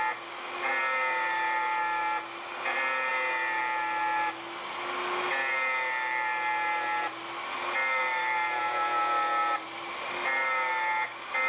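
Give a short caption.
Small 600-watt angle grinder with a thin 1 mm cut-off disc, its spinning edge scraping hardened lathe bed ways in short passes.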